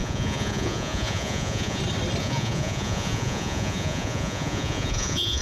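Loud, dense outdoor noise of a street procession at a truck-mounted DJ sound system: steady heavy low bass under a haze of crowd voices.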